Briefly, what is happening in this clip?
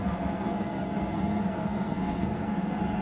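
Steady road and engine drone of a moving car, heard from inside the cabin, with a low hum running through it.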